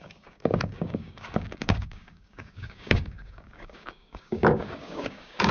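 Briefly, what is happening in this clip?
Needle-nose pliers prying staples out of a plastic armrest base and the vinyl cover being pulled off its foam, with a series of uneven thunks, knocks and scrapes as the hard plastic console lid is handled against a wooden deck.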